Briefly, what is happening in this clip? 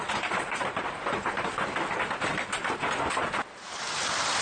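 Hailstorm with heavy rain.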